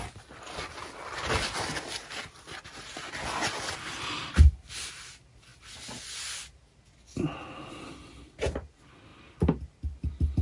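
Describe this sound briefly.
Paper kitchen towel rustling as it is pulled off and spread out.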